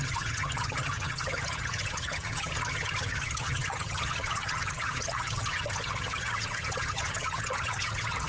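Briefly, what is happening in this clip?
A shallow brook babbling and trickling over rocks.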